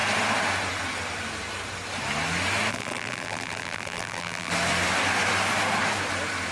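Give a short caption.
Off-road 4x4's engine revving up and down under load as it churns through deep mud, the engine note rising and falling repeatedly.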